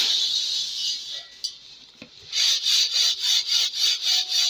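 Dry wheat grains pouring in a steady hissing stream between a cloth sack and a steel bowl. After a short pause, a fast run of rhythmic swishes, about five a second, as the steel bowl of wheat is shaken by hand to clean the grain.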